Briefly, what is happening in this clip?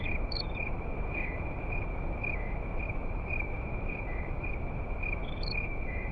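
A continuous shrill insect trill that pulses steadily without a break.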